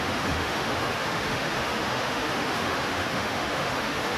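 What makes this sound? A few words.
rain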